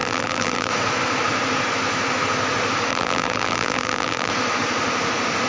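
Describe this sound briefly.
Steady machinery drone with a few constant hum tones, unchanging throughout.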